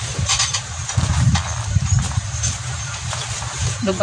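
Ceramic tableware and plastic bubble wrap being handled close by: a few sharp clicks and clinks, the clearest about half a second in, over a low steady hum.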